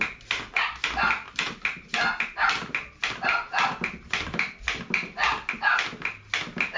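Double-action bicycle hand pump worked fast, a hissing puff of air on every stroke at about three strokes a second, inflating a new inner tube.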